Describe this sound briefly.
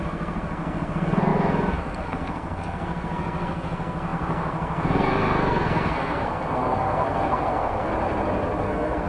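Motorcycle engine idling steadily, with a few brief swells in level.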